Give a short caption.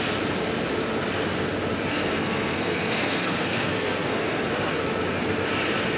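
Steady, loud machinery din of an aluminium ingot casting and stacking line: conveyor and stacking-robot machinery running, with a constant hum underneath.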